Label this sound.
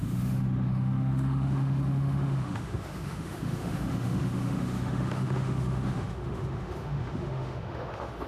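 car engine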